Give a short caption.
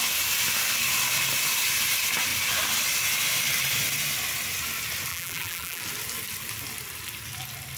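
Hot oil poured from a pan onto spiced lapsi (hog plum) pickle in a metal bowl, sizzling hard as it hits.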